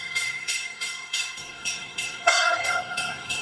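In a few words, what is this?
train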